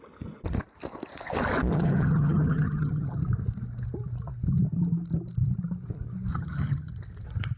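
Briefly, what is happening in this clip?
Muffled pool water sloshing and gurgling against a phone's microphone held in or under the water.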